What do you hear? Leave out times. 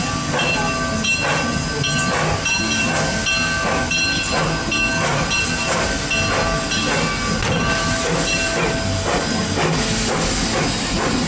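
Narrow-gauge steam locomotive pulling away and passing at close range: steady exhaust chuffs that quicken as it picks up speed.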